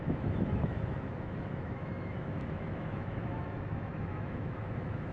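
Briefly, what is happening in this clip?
Steady road and engine noise heard from inside a moving car's cabin.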